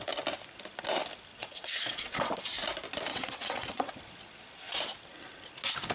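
Printed paper back sleeve being slid off a metal Blu-ray steelbook: irregular paper rustling and scraping with light clicks and taps of the case being handled, and a sharper tap about five seconds in.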